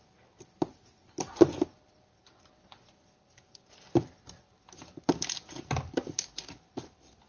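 Thick cake batter slime being squeezed and kneaded by hand, giving irregular sticky clicks and pops, busiest in the second half.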